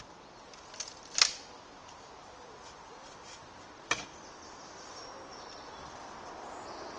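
Ash pole cracking as it is split lengthwise with a froe in a cleaving brake: a small snap and then a louder crack about one and a half seconds in, another sharp crack near the middle, and one more at the very end.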